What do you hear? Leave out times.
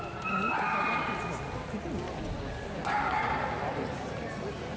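A dog in the show hall gives a high, steady whine.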